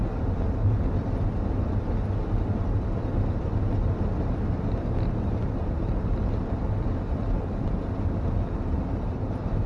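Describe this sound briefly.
Inside the cab of a 1952 Ford F1 pickup cruising on the highway while towing a loaded trailer: a steady engine drone with tyre and wind rumble.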